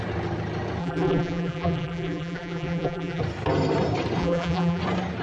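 Excavator's diesel engine running steadily, heard from inside its cab, with a few knocks and a louder metallic clatter about two-thirds of the way through.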